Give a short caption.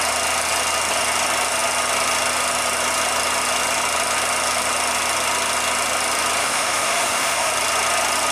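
A steady mechanical running noise with a constant hum, with no change in level or pitch.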